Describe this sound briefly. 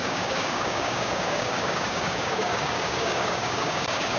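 A steady, even rushing noise with no rhythm or clear pitch.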